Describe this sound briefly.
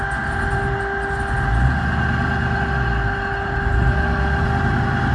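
1940 Ford pickup's LS3 V8, built to about 550 hp, running as the truck drives around slowly, its note rising and falling.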